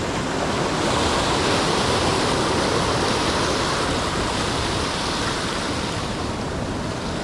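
Ocean surf breaking and washing over the rocks just below, a steady rushing that swells about one and a half seconds in and eases a little toward the end.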